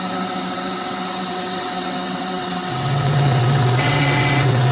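Motorboat's outboard motor running at speed, growing louder about three seconds in.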